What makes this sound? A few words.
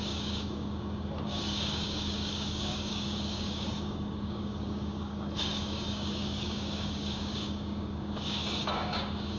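welding equipment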